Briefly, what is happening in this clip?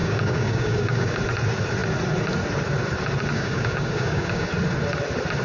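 Room tone: a steady low hum with faint, scattered ticks.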